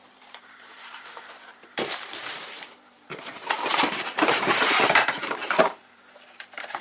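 Cardboard packaging scraping and rustling as boxed vacuum attachments are pulled out of a cardboard carton. It comes in two bouts: a short one about one and a half seconds in, then a longer, louder one.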